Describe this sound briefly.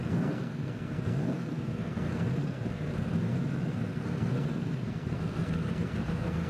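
Small-block Chevy V8 of a 1985 IMSA TransAm Buick Somerset race car running at low revs, heard from inside the cockpit, its pitch wavering slightly up and down as the throttle is eased on and off.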